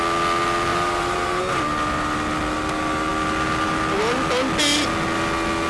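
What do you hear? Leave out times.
Yamaha R15 V4's single-cylinder engine at full throttle in a top-speed run, heard from the rider's seat with a loud wind rush.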